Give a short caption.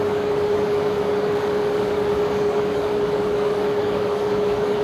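Barge sand-unloading machinery running with a steady hum and one constant droning tone, under a continuous rushing noise of the wet sand load being unloaded. A few faint, brief clinks come through now and then.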